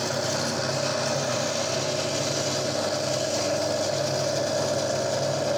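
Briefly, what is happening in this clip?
Gryphon diamond bandsaw running with a steady hum.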